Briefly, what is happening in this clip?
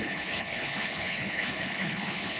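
Large sawmill band saw running and cutting lengthwise through a log as it is pushed along the table: a loud, steady, high hiss of the blade in the wood over the machine's hum.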